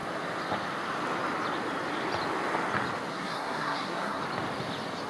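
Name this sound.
outdoor ambience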